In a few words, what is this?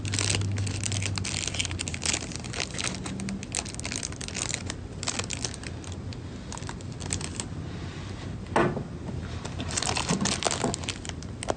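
plastic bag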